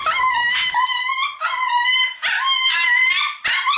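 A small dog screaming: a string of shrill, high-pitched cries, about five in four seconds, each sliding up at the start and then held, with short breaks between. The owner says he cries like this now and then for no reason.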